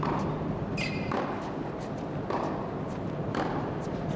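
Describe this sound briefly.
Tennis balls struck by rackets in a hard-court practice rally.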